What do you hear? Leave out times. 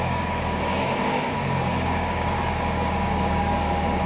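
The Detroit Diesel Series 50 inline-four diesel of a 1997 New Flyer D60 articulated transit bus running, its low note stepping up and down as the bus pulls away, shifts and slows. A steady high whine runs alongside, with a few brief clicks and rattles.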